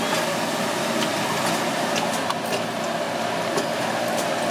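Oil in a deep fryer sizzling steadily with scattered small crackles as battered cubes fry.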